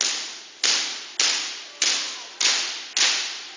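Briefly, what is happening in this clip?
Rapid, evenly spaced cracks of artificial lightning: high-voltage sparks from a giant Van de Graaff generator striking a metal birdcage with a person standing safely inside.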